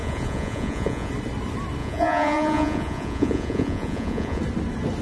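Passenger train coaches rolling past close by, a steady rumble with wheels clacking over the rail joints. A little past two seconds in, a short horn blast sounds for under a second.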